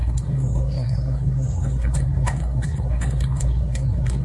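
Feral tabby cat eating wet food from a plate: quick, irregular small clicks and smacks of chewing and licking, over a steady low background hum.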